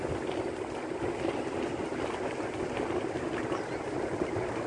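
Electric bike riding over a gravel trail: a steady rumble of tyres on gravel with wind on the microphone, and a sharp knock near the end.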